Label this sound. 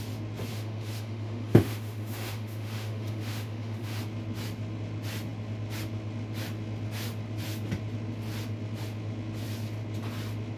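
broom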